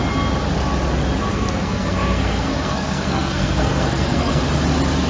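Steady low rumble of a running vehicle engine, with a faint high beep repeating in short pulses during the first half.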